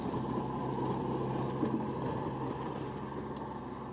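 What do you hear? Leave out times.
Kubota MU4501 tractor's four-cylinder diesel engine running steadily under load, driving a rotavator that churns through dry soil, with scattered crackles.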